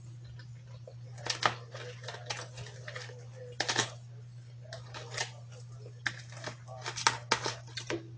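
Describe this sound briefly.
Close-up chewing and mouth sounds of a person eating sweet potato fries.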